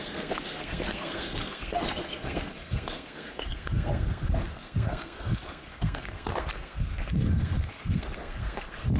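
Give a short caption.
Footsteps of a person walking on a gravel and dirt track, an uneven run of low thuds.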